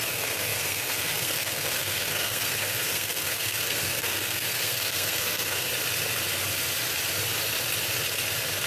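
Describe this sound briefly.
Prawn shells and leek-wrapped fish rolls sizzling in a small stainless steel frying pan, a steady hiss.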